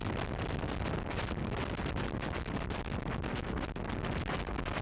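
Strong wind buffeting the microphone in about 25 knots of breeze, with water rushing along the hull of a sailboat under sail. A loud, continuous, gusting noise that never lets up.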